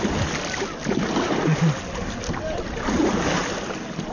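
Kayak paddle strokes splashing in the water, with a few brief fragments of voice.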